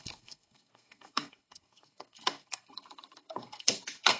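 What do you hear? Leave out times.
Irregular small clicks, taps and brief scraping as hands work thin intercom wires and the plastic intercom handset and its terminals.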